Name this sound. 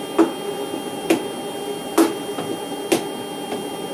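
test equipment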